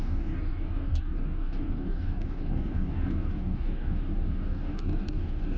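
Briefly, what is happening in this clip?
A car driving along a road, heard from inside the cabin: a steady low rumble of engine and road noise.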